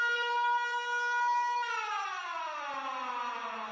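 Emergency vehicle siren sounding one long steady note, then winding slowly down in pitch from about two seconds in.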